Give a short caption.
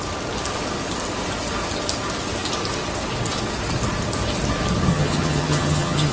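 Steady rain falling on a wet tiled patio.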